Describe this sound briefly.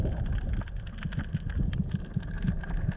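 Muffled sloshing and gurgling water, heard through an underwater camera housing while a spearfisher swims.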